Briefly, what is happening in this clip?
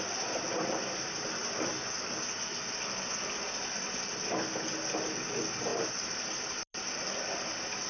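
Sewer inspection camera's push cable being drawn back through the line and onto its reel. It gives a steady hiss with a few faint, irregular knocks.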